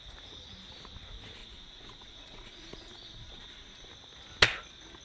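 Steady insect chorus, one continuous high-pitched note, in a field. About three-quarters of the way through there is a single sharp click, the loudest sound.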